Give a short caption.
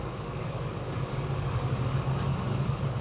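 Opened Ricoh photocopier switched on and idling.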